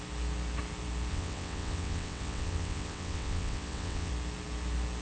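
Steady electrical mains hum in the recording: a constant low drone with a faint buzz of evenly spaced overtones above it.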